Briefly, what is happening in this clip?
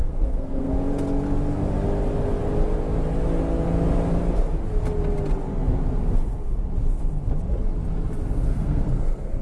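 Toyota Supra MKIV's single-turbo 2JZ-GTE inline-six pulling hard on track.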